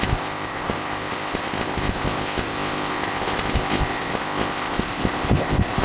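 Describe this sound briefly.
Surface noise of an old archival recording: a steady hiss and low hum with irregular clicks and pops, growing slightly louder.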